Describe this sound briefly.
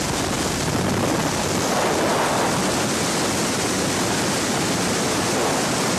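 Loud, steady rush of freefall wind blasting over the camera microphone, swelling and easing slowly.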